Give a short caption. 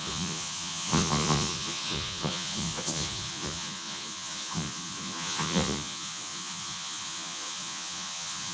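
Chicken pieces sizzling as they fry in oil and onion-tomato masala in a metal pot, stirred with a wooden spoon that knocks against the pot now and then. This is the bhuna stage, searing the chicken in the masala.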